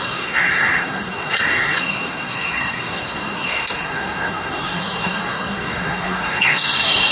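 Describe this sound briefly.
Spring dawn chorus of several songbirds.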